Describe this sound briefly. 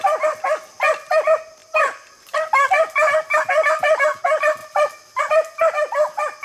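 A pair of beagles baying in full cry while running a rabbit's scent trail.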